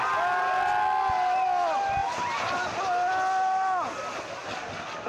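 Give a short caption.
Crowd yelling and screaming around a torito, a bull-shaped frame of fireworks, as it sprays hissing sparks and popping rockets among them.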